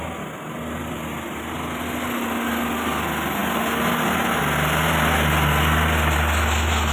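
Diesel engine of a loaded Hino Dutro 300 truck running under load as it climbs past close by. It grows steadily louder and is loudest about five and a half seconds in, then begins to fade as the truck moves away.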